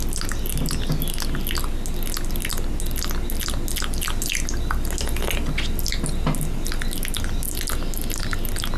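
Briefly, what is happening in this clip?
Close-miked wet mouth sounds for spit-painting ASMR: a dense run of lip smacks, tongue clicks and finger licking.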